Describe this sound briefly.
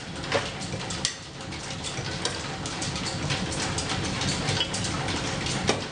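Overhead line shaft and flat leather belt drive running, a steady dense clatter of small clicks that briefly drops away a few times, with metal clinks from a key tightening the jaws of a four-jaw lathe chuck.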